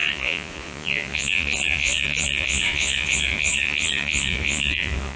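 A bird calling in a quick, even series of about a dozen short high notes, about three a second, after a single call near the start.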